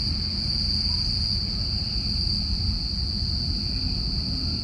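Steady high-pitched insect chorus that dips briefly near the end, over a low steady rumble.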